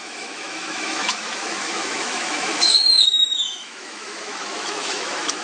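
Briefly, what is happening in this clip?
Jalebi deep-frying in a wide pan of oil at a street stall: a steady sizzling hiss mixed with the stall's background bustle.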